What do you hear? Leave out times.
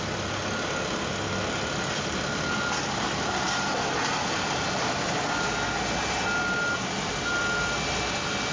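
Backup alarm of heavy paving equipment beeping at an even pace over diesel engines running.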